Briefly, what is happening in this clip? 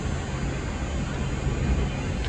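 New York City subway train pulling away, a steady low rumble of motors and wheels on the rails.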